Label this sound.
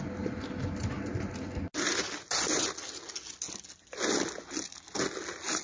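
footsteps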